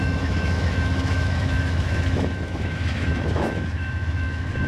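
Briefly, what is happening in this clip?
Amtrak passenger train's baggage and double-deck Superliner cars rolling past, a steady rumble of steel wheels on rail with scattered clicks as wheels cross rail joints. A steady high-pitched tone rings over it throughout.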